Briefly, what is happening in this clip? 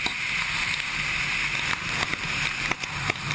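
Kawasaki Ninja sportbike cruising on a wet road in the rain: steady wind rush and tyre spray over a low, steady engine note, with frequent short crackles of wind and raindrops hitting the camera's microphone.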